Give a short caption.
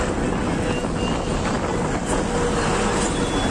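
Steady road and engine noise inside a moving vehicle at highway speed, with a faint steady hum.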